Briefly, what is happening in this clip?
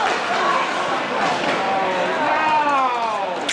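Ice hockey play in a rink.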